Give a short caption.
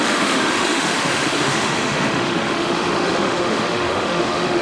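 Freight train of tank cars rolling past, loud steel wheels rumbling on the rails, with a steady whining tone over the rumble.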